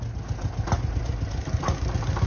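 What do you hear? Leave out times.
Old tractor diesel engines running in the open.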